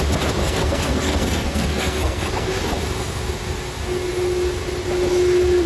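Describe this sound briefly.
A vacuum cleaner runs with its nozzle worked over a carpet car floor mat, sucking up dog hair.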